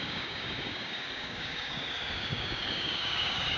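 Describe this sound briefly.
Boeing KC-135R Stratotanker's four turbofan jet engines during a touch-and-go. A high whine falls in pitch as the jet comes in to land. Later it rises again and the sound grows louder as power comes up for the takeoff roll, all over a low jet rumble.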